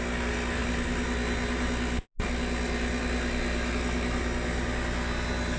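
A steady low machine hum with a faint hiss, as from the idle laser engraver setup and its mains power, broken by a brief total dropout a little over two seconds in.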